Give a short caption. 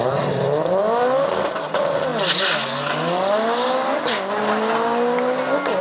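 Mitsubishi Lancer Evolution X's turbocharged four-cylinder at full throttle on a quarter-mile drag run. Its pitch climbs through each gear and drops back at every upshift, several shifts in all, each later gear climbing more slowly.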